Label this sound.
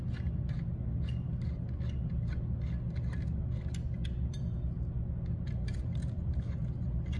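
hex key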